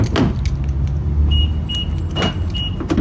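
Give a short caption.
Power door lock actuators of a 2004 Toyota Sequoia clunking as the key fob's lock button is pressed, with several sharp clicks and a few short high beeps.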